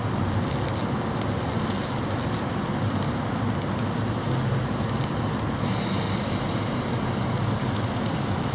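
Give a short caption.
Zucchini slices sizzling on the wire grate of a small charcoal bucket grill.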